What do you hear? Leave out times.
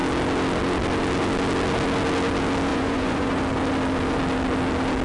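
Honda Win 100's single-cylinder four-stroke engine running under full throttle.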